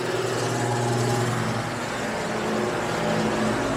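Steady low hum of running machinery, an even drone with a faint airy hiss and no sudden sounds.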